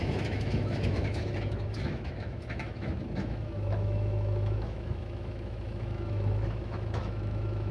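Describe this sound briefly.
Heavy diesel machinery running with a steady low hum, with scattered metallic clanks and rattles on top.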